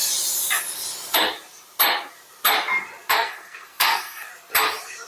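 Hammer blows driving a king pin down through the steering knuckle into a Ford Cargo 1721 front axle beam. There are about seven sharp metal-on-metal strikes, one every 0.7 s or so, starting a little over a second in.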